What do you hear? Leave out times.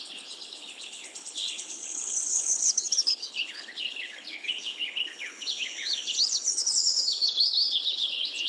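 Many birds chirping and singing at once, a busy chorus of quick rising and falling calls.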